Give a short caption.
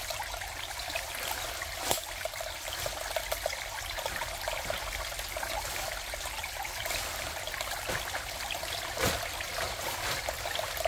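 Steady trickling water, an even hiss with many scattered sharp drip-like ticks.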